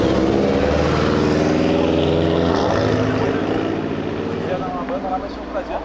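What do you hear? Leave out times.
Porsche Boxster convertible pulling away, its engine loud and steady.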